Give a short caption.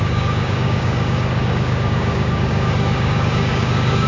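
Diesel locomotive engine running with a steady low rumble that grows gradually louder.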